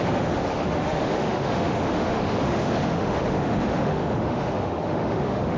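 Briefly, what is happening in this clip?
Strong wind blowing across the nest-cam microphone: a steady low rush of wind noise with no let-up.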